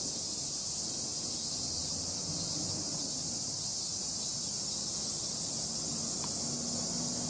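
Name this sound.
insects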